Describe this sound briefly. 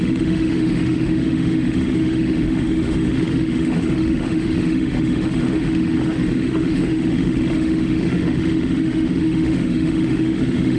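Cabin noise of a Boeing 787-8 taxiing, its GEnx engines at taxi power: a steady hum with a strong, steady low tone, heard inside the cabin.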